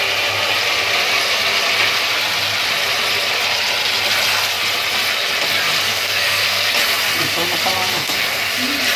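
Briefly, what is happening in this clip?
Vegetables sizzling in hot oil in an aluminium kadai as a steady hiss.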